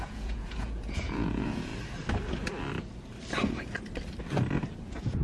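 Car seat and cabin trim creaking and rustling, with a few small knocks, as a person climbs over the centre console to the passenger seat.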